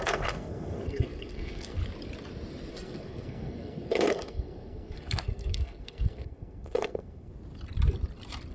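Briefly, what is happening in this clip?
Water sloshing and trickling as food is washed by hand, broken by several sharp splashing hits.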